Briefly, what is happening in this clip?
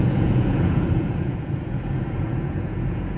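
Steady low rumble of engine and tyre noise heard from inside a car's cabin as it drives along a city street.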